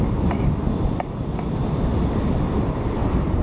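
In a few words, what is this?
wind noise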